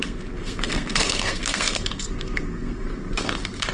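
Plastic snack-bar wrapper crinkling in short crackly bursts, about a second in and again a little after three seconds.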